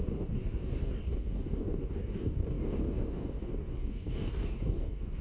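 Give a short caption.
Strong wind buffeting the microphone in a steady low rumble, with sea waves washing and breaking against a rock ledge.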